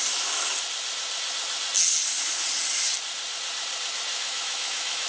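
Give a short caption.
A hand hammer strikes hot steel on an anvil in a quick run of blows over a steady low roar.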